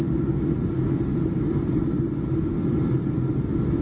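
Steady low drone of a Boeing 757-300 heard from inside the passenger cabin in flight: the engines and the airflow over the fuselage.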